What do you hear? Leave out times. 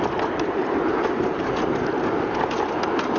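Miniature live-steam locomotive train under way: steady running and steam noise with frequent sharp clicks of wheels over the track.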